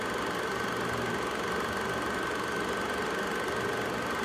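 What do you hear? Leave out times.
A steady mechanical running sound, like a motor, with a steady high whine over a low hum.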